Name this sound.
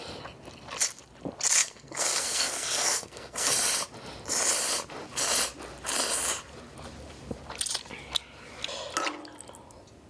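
noodle slurping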